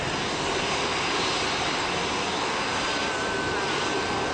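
Steady jet engine noise from an Airbus A320-232 airliner on the runway, its two IAE V2500 turbofans running.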